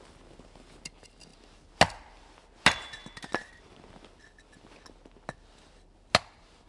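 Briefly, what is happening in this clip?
Axe splitting firewood on a chopping block.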